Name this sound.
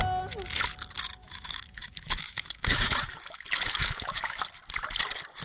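water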